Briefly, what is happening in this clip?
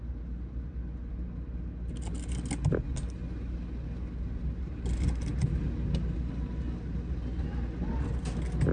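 Wick trimmer clipping candle wicks: scattered sharp metallic clicks and clinks, three of them louder, over a low steady hum.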